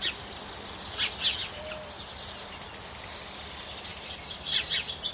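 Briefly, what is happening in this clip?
Small songbirds singing in several bursts of rapid, high trilling notes, with scattered sharp taps.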